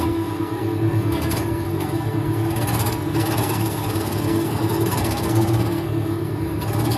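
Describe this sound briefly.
Wood lathe motor running with a steady hum, while a hand-held turning tool scrapes against the spinning wood.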